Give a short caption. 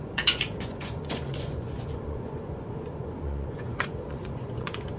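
Plastic CD jewel cases being handled: scattered sharp clicks and light clacks.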